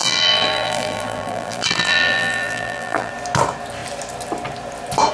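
Stainless steel mixing bowl clanging and ringing as raw chicken pieces are dropped into it: two loud clangs about a second apart, each ringing on and fading, then a few softer knocks.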